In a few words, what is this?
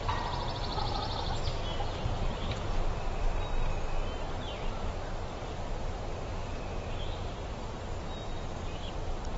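turkey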